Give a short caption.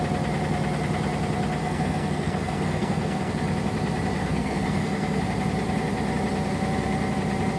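Motor-driven grinding mill running steadily under load, grinding fried peanuts, dried chilies and garlic, a continuous mechanical hum.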